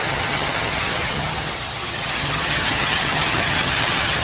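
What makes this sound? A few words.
waterfall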